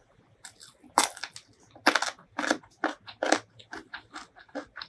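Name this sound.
chewing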